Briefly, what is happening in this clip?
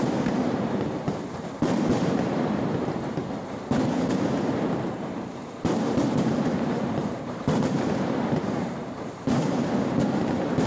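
Fireworks display: dense, continuous crackling.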